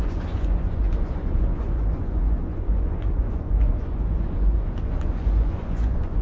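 Wind buffeting the microphone: a steady, loud low rumble with a few faint clicks over it.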